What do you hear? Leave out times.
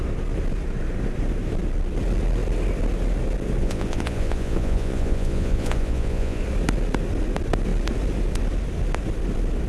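Motorcycle ridden at highway speed: wind buffeting the microphone over a steady, deep rumble of engine and tyres.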